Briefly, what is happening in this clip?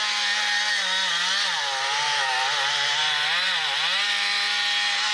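Two-stroke Stihl chainsaw running hard while cutting into the base of a silver maple trunk for a felling cut. Its engine pitch repeatedly dips and wavers as the chain loads up in the wood.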